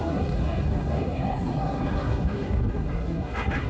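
Outdoor street crowd: many people talking at once over steady traffic noise, with a short vehicle horn toot about three and a half seconds in.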